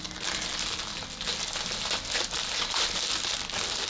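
A plastic clothing package being crinkled and torn open by hand. It makes irregular rustling crinkles, with a few sharper crackles about two and three seconds in.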